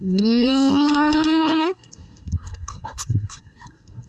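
One long, loud call that rises in pitch at the start, holds steady for about a second and a half, then cuts off suddenly.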